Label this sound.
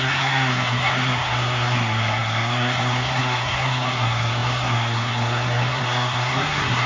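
small engine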